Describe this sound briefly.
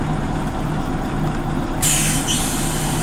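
Scania OmniLink CL94UB city bus running steadily with a low engine drone.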